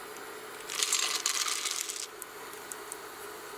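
Raw peanuts poured from a metal measuring cup into a stainless steel pan, rattling and clattering onto the metal for about a second, followed by a few scattered ticks as the last nuts settle.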